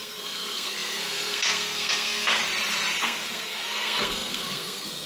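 A steady mechanical hum like a small motor running, with a few sharp knocks between about one and a half and four and a half seconds in.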